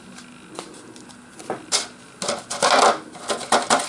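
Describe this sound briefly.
Foam sponge dabbing paint on a paper palette and the edge of a wooden coaster: soft scattered taps and rustles.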